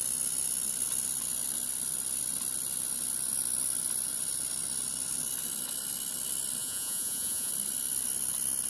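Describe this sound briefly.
Gas burner of a Regner live-steam tram power unit hissing steadily as it fires the boiler.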